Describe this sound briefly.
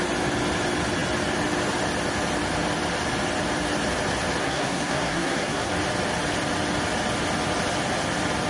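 MultiCam CNC router's spindle cutting a black plastic sheet, with dust extraction at the cutter: a steady, loud machine noise with a constant low hum.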